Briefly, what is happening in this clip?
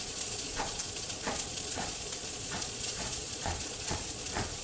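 Chopped mustard greens, spinach and spring onion sizzling in a metal frying pan, with scattered light clicks of a spoon against the pan.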